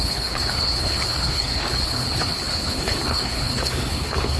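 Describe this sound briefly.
Insects in the forest keep up a steady, high-pitched drone on a single held tone, with scattered light footsteps on the leaf-covered track.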